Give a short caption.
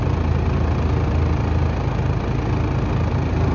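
Inside a Scania L94UB city bus with a ZF automatic gearbox: the diesel engine runs with a deep drone as the bus pulls away.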